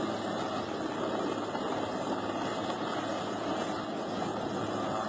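Loud, steady engine drone with a faint constant low hum underneath, unbroken throughout.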